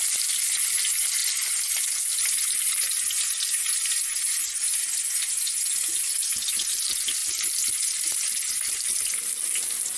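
Stuffed bitter gourds shallow-frying in a little oil in a wok: a steady sizzle with scattered small pops and crackles, most of them about five and a half to eight and a half seconds in.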